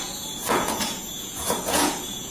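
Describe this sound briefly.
Kitchen knife dicing a tomato on a plastic cutting board: about a dozen irregular knocks of the blade striking the board, some in quick pairs.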